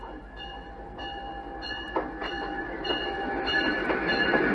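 CP Rail F-unit diesel locomotive leading a commuter train past at close range, its bell ringing at a steady beat of about three strikes every two seconds. Engine and wheel noise grows steadily louder as it comes alongside.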